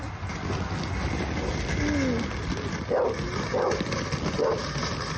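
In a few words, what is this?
dog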